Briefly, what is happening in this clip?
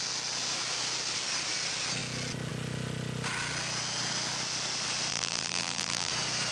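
Handheld circular saw running steadily and cutting into a heavy wooden timber.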